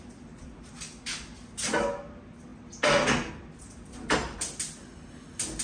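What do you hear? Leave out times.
Kitchen clatter: a series of short knocks and scrapes of pots, utensils and cupboard doors being handled.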